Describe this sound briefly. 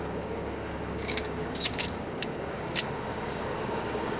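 Steel tow chains and hooks clinking and clanking as they are handled at a tow truck's rear compartment, over a diesel engine idling steadily.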